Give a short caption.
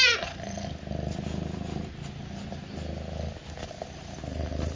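Domestic cat purring, a steady pulsing low rumble, while it nuzzles up affectionately.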